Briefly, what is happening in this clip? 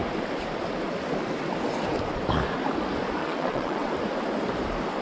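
Shallow, fast river water rushing over a rocky bed close to the microphone.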